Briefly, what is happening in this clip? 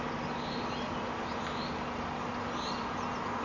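Small birds chirping and twittering steadily, over a constant low hum from the distance.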